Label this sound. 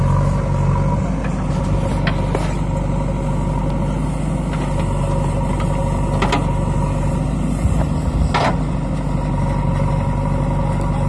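backhoe loader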